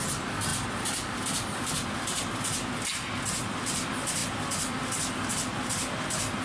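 Corrugated carton box making machine running at working speed: a steady mechanical hum with a regular high swish about two and a half times a second.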